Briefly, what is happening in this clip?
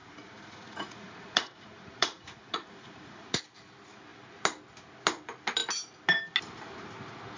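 Hand hammer striking the top of a long steel tool held on red-hot steel over a small steel anvil, a sharp metallic clink with each blow.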